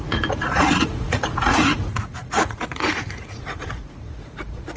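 A blade scraping the skin off a bottle gourd (lauki) in about half a dozen short peeling strokes, stronger in the first two seconds and fainter after.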